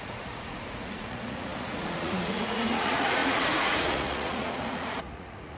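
Night street traffic: a vehicle drives through the intersection, its engine note rising slowly as the noise swells and then fades. The sound cuts off suddenly near the end.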